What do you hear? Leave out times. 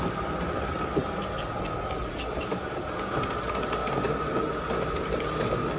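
N gauge model trains running on the layout.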